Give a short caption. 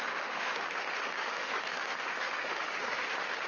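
Audience applauding.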